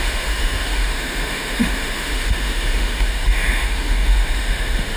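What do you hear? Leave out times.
Stream water rushing and splashing down a small rocky waterfall, a steady wash of noise, with an uneven low rumble on the microphone.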